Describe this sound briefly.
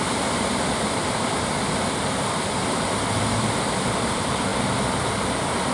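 Surf breaking, with the steady drone of outrigger fishing boats' engines running under power through the waves.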